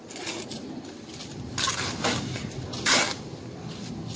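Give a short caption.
Masonry hand tools scraping and clinking against wet sand-and-cement mortar: a few short scrapes and knocks over a low steady background.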